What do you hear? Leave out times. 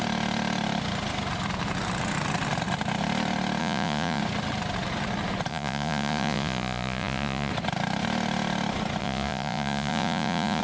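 A winged dirt kart's small engine, heard from on board at racing speed.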